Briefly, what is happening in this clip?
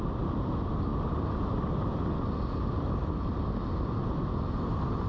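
Airflow buffeting the microphone of a camera mounted on a hang glider in flight.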